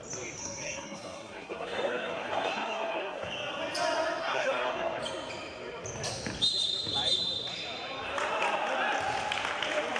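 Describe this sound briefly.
Basketball game in a large gym: the ball bouncing on the wooden court again and again, with players' shouts and calls ringing around the hall.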